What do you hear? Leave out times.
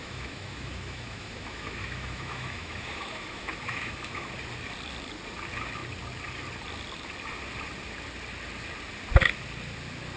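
Muffled underwater sound picked up by a GoPro inside its waterproof housing on a lead cod jigger: a faint, uneven low rumble of water moving around the housing.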